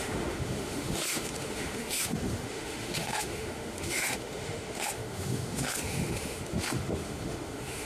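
A hand brush sweeping dead leaves off the path beside a granite grave kerb: about seven quick scraping strokes, roughly one a second.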